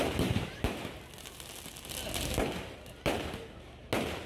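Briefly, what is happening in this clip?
Aerial fireworks going off overhead.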